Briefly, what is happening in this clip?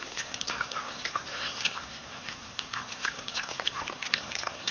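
Miniature pinscher chewing and gnawing a piece of raw chicken, with many irregular sharp clicks and crunches.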